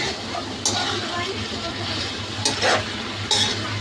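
A steel spoon stirring and scraping potato strips in a hot metal kadai, with the food sizzling as it fries. The spoon clinks sharply against the pan about a second in and again after three and a half seconds, with a longer scrape just before the second clink.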